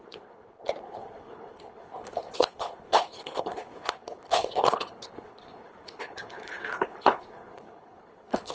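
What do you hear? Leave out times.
Eating sounds: chewing and crunching food, with sharp clicks and crinkles from chopsticks and plastic food packs being handled.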